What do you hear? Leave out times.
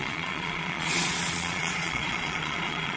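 Steady engine hum and road noise of a bus, heard from inside.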